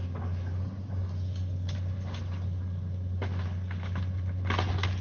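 Hydraulic excavator's diesel engine running with a steady low hum while its boom tears at an old linden tree, with repeated cracking and snapping of breaking wood, thickest from about four and a half seconds in.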